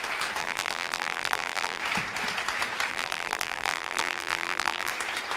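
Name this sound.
applause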